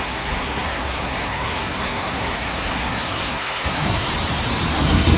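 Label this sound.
ambient noise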